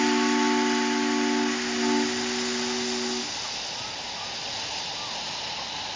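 Chime steam whistle of a large-scale live-steam model of a Union Pacific Big Boy locomotive, sounding a held chord of several notes that dips briefly about one and a half seconds in and stops about three seconds in. Under it and after it comes a steady hiss of escaping steam.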